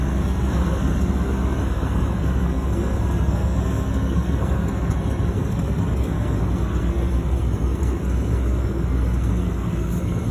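Road and wind noise of a moving car picked up on a phone inside the cabin: a loud, steady rumble heavy in the low end. It cuts off abruptly near the end.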